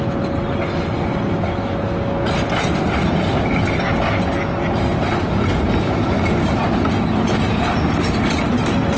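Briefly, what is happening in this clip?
An articulated tram rolls past at close range.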